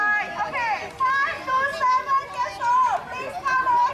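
Children shouting and calling out in high voices, several calls overlapping and breaking off one after another.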